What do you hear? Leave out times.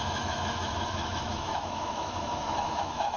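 Bandsaw resawing a thick block of cherry with a half-inch, 4-teeth-per-inch Timber Wolf blade: a steady hissing cut over the running saw.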